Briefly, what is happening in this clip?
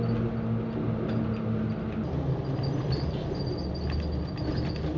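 Route bus running along the road, heard from inside the cabin: a steady engine drone over road noise.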